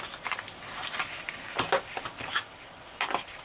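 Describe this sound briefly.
Small paper scrap being torn by hand around a stamped image, a long run of short crackling rips, along with the clicks and taps of a wooden-mounted rubber stamp being handled on an ink pad.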